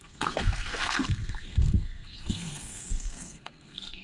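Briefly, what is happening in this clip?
Birds chirping and calling in the woods around the lake, with a few knocks and splashes from the boat and fishing tackle.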